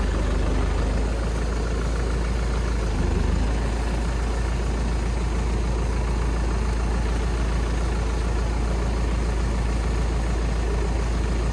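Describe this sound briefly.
An engine idling steadily, with a deep, constant low hum.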